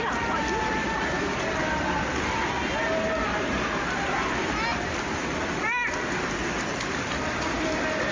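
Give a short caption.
Spectators at a swim race shouting and cheering over a steady din of crowd noise and splashing water in an indoor pool.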